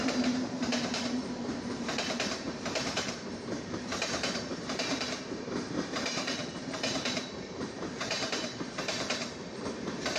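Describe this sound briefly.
Indian Railways passenger train of red coaches rolling past behind an electric locomotive, its wheels clicking steadily over the rail joints with a continuous rumble.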